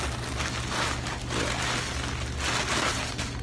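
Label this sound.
plastic bag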